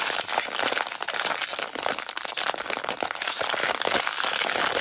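A thick, shiny foil-and-plastic blind-box bag being crinkled and crumpled between both hands: a continuous run of dense crackling.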